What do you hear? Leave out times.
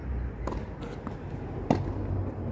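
Tennis rally.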